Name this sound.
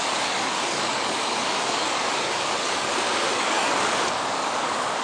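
ocean waves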